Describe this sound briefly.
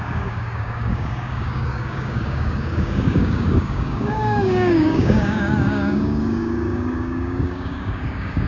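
Road traffic: cars driving past on a multi-lane road, a steady rush of tyres and engines that rises and falls as vehicles go by.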